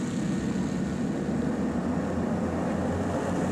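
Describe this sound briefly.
Racing go-kart engines running on a dirt track, a loud, steady engine sound with no let-up.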